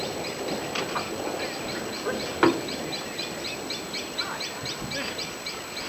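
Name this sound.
cricket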